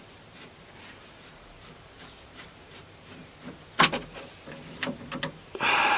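Hands working a large hydraulic hose flare fitting on a Bobcat T250's hydrostatic pump lines: faint handling ticks, then a sharp metallic click about two thirds of the way in, a few lighter clicks, and a short rubbing scrape near the end as the fitting comes loose.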